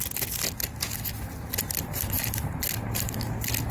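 Foil Magic: The Gathering booster pack wrapper crinkling and trading cards being handled and slid apart: scattered small crackles and clicks.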